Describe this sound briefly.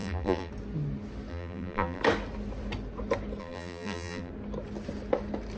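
Scattered clicks and clinks of small metal lab parts being handled on a bench.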